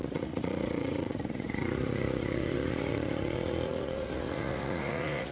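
A motorcycle engine running close by, its pitch shifting slowly up and down. It drops off a little near the end.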